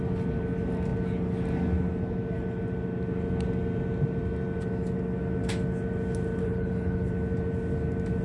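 Passenger train running at steady speed, heard from inside the carriage: an even engine and running hum with a low rumble, and a few faint clicks.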